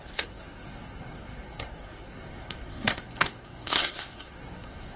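Wide adhesive tape being peeled off its roll in several short, sharp pulls, the loudest and longest about four seconds in.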